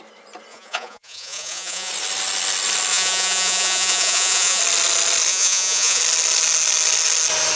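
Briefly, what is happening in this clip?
Blue polishing compound bar rubbed briefly and scratchily across the steel adze blade.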